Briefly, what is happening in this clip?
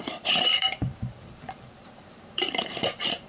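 Cardboard box crackling and scratching under a cat standing in it: scattered light clicks.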